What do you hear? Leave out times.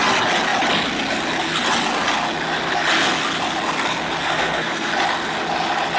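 Small engine-driven garden wood chipper running steadily, with loud rushes of shredding noise several times as conifer branches are fed in and chipped.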